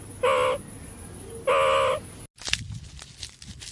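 Meerkat giving two short, high-pitched calls a little over a second apart, the second slightly longer. After a cut come faint scattered clicks.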